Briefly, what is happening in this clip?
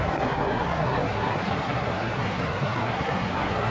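Steady wind noise on the microphone over open water: an even low rumble with a hiss, with no distinct engine tone.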